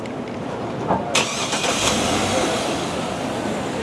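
Cadillac Escalade's engine starting, about one and a half seconds in, then running steadily, with a knock just before it catches.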